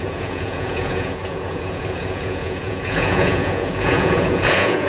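2010 Chevrolet Camaro SS 6.2-litre V8 with Borla long-tube headers and a straight-piped exhaust, idling and then revved in three quick blips over the last two seconds.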